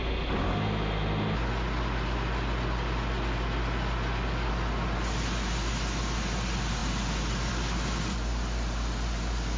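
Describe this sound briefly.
Engines and a Brandt grain auger running steadily while a tandem truck unloads soybeans into a bin.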